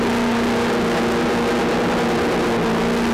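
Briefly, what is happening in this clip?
Traxxas Slash 2WD RC truck heard from its onboard camera: the brushed electric motor and drivetrain whining under power, with tyre noise from the gravel and asphalt.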